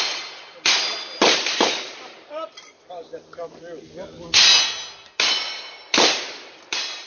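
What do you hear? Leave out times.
A string of gunshots at steel targets.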